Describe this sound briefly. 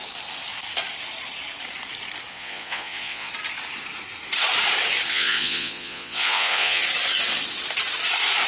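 Shovels scraping and digging into a pile of wet pebbles, the stones crunching and clinking in irregular strokes, over the steady hiss of a hose spraying water onto the gravel. The shovelling comes in bursts.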